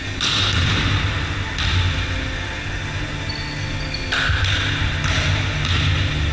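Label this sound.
volleyball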